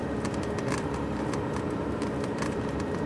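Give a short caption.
Detroit Diesel Series 60 diesel engine of an MCI D4500 coach running at a fairly steady pitch, heard from inside the bus.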